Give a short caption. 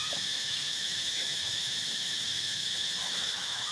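Steady high-pitched insect drone, with a few faint short calls now and then.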